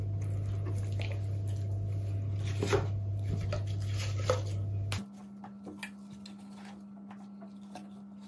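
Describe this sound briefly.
Hands pushing pieces of apple and quince into a raw duck's cavity: soft wet handling with a few light knocks.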